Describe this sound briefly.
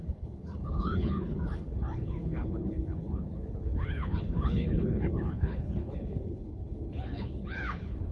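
Scattered shouts from players and people around an outdoor soccer field.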